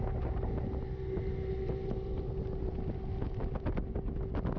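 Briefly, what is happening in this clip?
Bass boat under way at speed on a 200 hp Evinrude outboard: a steady engine drone over the rush of water past the hull, with wind buffeting the microphone.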